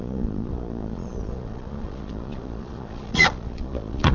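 A distant engine hum of steady low tones fades out about two seconds in, under faint bird chirps. Then come a few sharp knocks and rattles as a fishing rod is grabbed from its holder on the boat's gunwale, the loudest about three seconds in.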